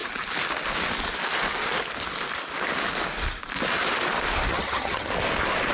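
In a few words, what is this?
footsteps in brush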